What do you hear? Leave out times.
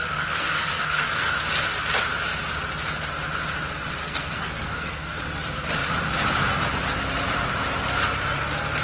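FAE forestry mulcher on a Fendt 936 tractor shredding brush: the tractor's diesel engine working under load with the mulcher running, a steady high whine over it and scattered sharp cracks.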